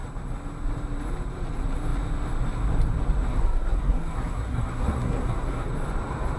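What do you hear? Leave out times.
Steady road and engine noise heard from inside a moving car, with a strong deep rumble.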